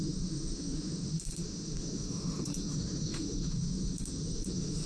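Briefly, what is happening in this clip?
Steady high-pitched chirring of insects, with a low rumble underneath.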